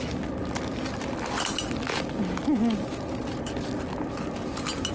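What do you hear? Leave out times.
Plastic packaging crinkling and rustling in the hands as small parcels are unwrapped.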